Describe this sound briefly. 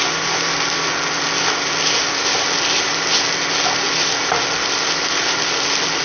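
Mackerel and mashed-potato mixture sizzling in a frying pan as it is stirred with a wooden spatula.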